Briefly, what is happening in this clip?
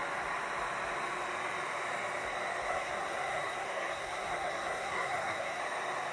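Şmart window-cleaning robot's suction fan running steadily: a constant whirring hiss as the vacuum holds the robot against the glass while it wipes its way down the pane.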